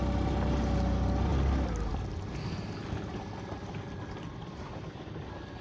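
A dinghy's outboard motor is opened up for about two and a half seconds, then eased back to a low run as the boat moves up to the next pot.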